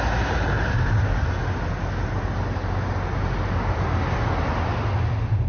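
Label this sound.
car road noise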